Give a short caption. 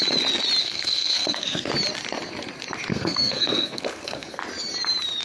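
Consumer fireworks going off around the neighbourhood: many scattered pops and bangs, with high whistles that slide down slightly in pitch.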